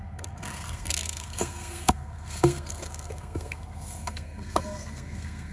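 Tractor engine running steadily in the background as a low, even hum, with a few sharp clicks scattered over it, the loudest about two seconds in.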